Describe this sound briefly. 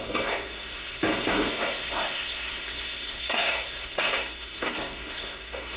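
Sliced calabresa sausage and bacon sizzling in a frying pan while being stirred, with a utensil repeatedly scraping and knocking against the pan.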